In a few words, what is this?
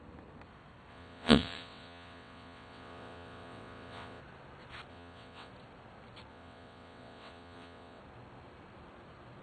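lighter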